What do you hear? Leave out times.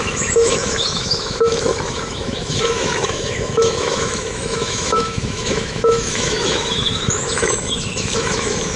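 Wooden spoon stirring and scraping thick chicken curry in a clay pot over a wood fire.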